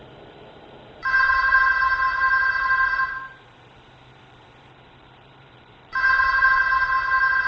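Landline telephone ringing twice, each ring a steady multi-tone sound about two seconds long, about five seconds apart.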